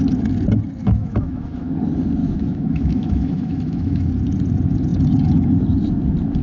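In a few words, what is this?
goose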